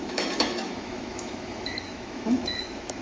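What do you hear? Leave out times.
A few light taps and clicks of tableware against a plate over steady low room noise.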